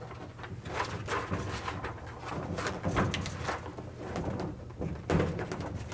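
Dynamat sound-deadening mat and its paper backing crinkling and rustling as hands press the foil-faced sheet up onto the inside of a car roof. A sharp tap comes about four and a half seconds in, over a low steady hum.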